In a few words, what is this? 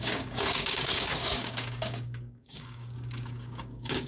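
coin pusher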